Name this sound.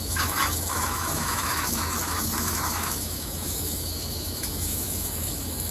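garden hose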